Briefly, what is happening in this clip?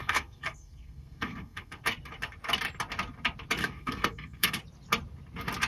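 Small nuts being fitted by hand onto the bolts that join corrugated metal raised-bed panels: irregular light metallic clicks, ticks and scrapes, with the panel rattling now and then.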